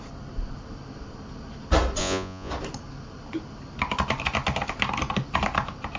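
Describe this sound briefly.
Typing on a computer keyboard: several short bursts of rapid key clicks with pauses between them.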